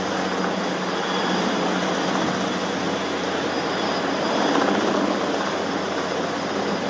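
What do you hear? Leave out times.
Large helicopter's rotor and turbines running loud and steady overhead while it hovers with a heavy slung load on a long line: a dense roar with a low hum under it.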